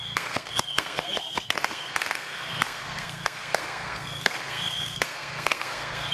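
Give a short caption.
Airsoft gunfire.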